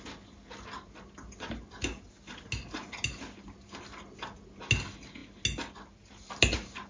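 Cutlery clicking and knocking against a plate or dish, in irregular sharp taps, the loudest three coming about four and a half, five and a half and six and a half seconds in.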